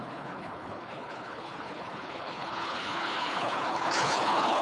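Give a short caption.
Steady road traffic noise, with one vehicle passing close.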